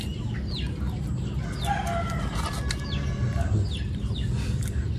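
Chickens clucking, with a rooster crowing once from about two seconds in, over a steady low background rumble.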